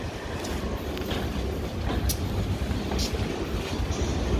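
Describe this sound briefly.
GE AC44i diesel-electric locomotives moving slowly past, their engines running with a steady low rumble.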